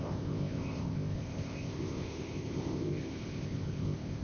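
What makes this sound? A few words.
vehicle engine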